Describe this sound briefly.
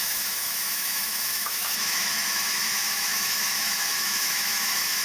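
Sawmill band saw running steadily while ripping timber planks lengthwise: a loud, continuous, mostly high-pitched sound of the blade cutting wood.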